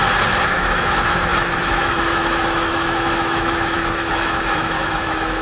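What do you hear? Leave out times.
Kawasaki Z800's inline-four engine running steadily while the motorcycle cruises, over a steady rush of wind.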